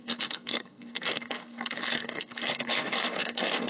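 Hockey trading cards and pack wrappers handled by hand: a quick run of papery rustles, flicks and scrapes, several a second, loudest near the end.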